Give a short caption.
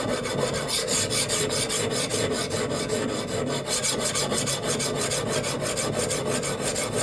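Sharpening abrasive rubbing steadily along a steel knife's edge, grinding the edge bevel.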